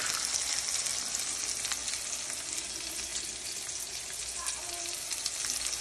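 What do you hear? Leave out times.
Hot oil sizzling steadily with fine, rapid crackles as a whole porgy and halved potatoes fry in a frying pan.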